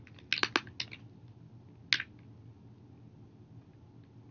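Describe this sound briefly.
Snack packaging being handled.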